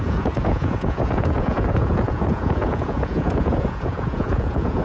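Moving passenger train: a steady low rumble with rapid, irregular rattling and knocking, and wind buffeting the microphone.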